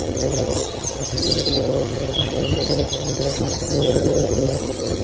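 Small birds chirping: quick series of short, high, falling notes with a brief trill, over a low outdoor rumble.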